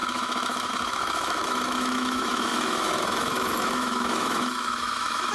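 Small benchtop metal lathe running with a steady whine while a cutting tool is fed by hand into the spinning metal part in its chuck. A rougher cutting sound joins in the middle seconds and eases off near the end.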